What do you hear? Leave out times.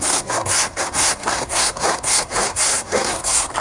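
A hand tool rasping back and forth on weathered wooden clapboard siding, stripping the old surface by hand.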